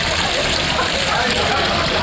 diekirch, market place, fountain
On the market place in the evening at a fountain that shows the figure of a famous donkey fairytale. In teh background a group of women celebrating a bachelor party.
international village scapes - topographic field recordings and social ambiences
8 August 2011, ~21:00